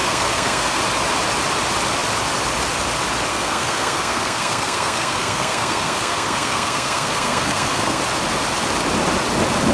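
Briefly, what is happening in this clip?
Steady rain falling on a concrete yard and puddles, an even hiss.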